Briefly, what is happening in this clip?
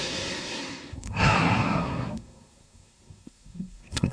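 A person breathing heavily into a dynamic USB microphone held close.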